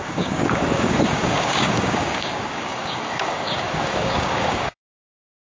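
Wind blowing across the microphone: a steady rushing noise with a few faint high chirps and sharp clicks, cutting in shortly after the start and cutting off abruptly about a second before the end.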